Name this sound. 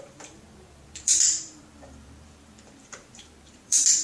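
clicker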